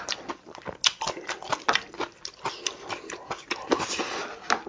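A person chewing and crunching food close to the microphone, with many quick, irregular wet clicks and smacks of the mouth.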